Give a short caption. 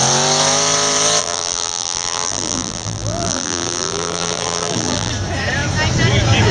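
Mud-bog trucks' engines at full throttle, revving in long rising and falling sweeps as they power through the mud pit.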